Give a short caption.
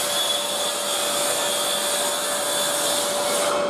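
Makita cordless track saw running and cutting along the bottom edge of a wooden door on its guide rail, a steady whine over the hiss of a dust extractor drawing through the hose.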